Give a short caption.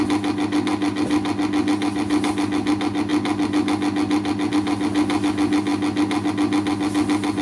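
A steady machine hum with a fast, even pulse runs throughout.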